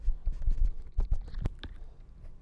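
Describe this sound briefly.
Graphite pencil scratching across drawing paper in many short sketching strokes.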